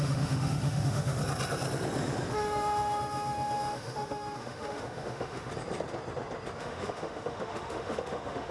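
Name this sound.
diesel train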